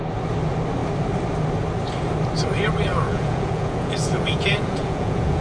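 Steady road and engine rumble inside a car's cabin at highway speed.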